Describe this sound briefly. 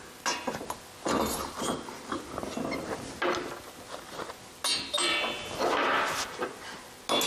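Hammer blows on a hardened steel valve-seat driver, tapping a chilled valve seat into a heated aluminium Porsche 911 cylinder head.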